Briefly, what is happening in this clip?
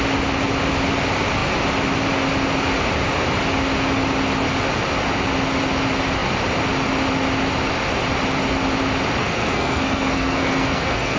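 Twin electric motors and propellers of an MFD 1800 twin RC plane in steady cruise, heard from the plane's onboard camera.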